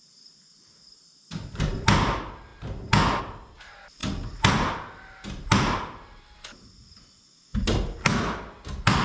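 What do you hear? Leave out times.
Nailing into wood framing.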